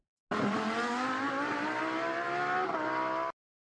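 A car engine revving, loud, its pitch climbing slowly for about three seconds before cutting off abruptly.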